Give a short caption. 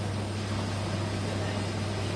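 Steady machine hum from running gas-analyzer equipment, a constant low drone without breaks or changes.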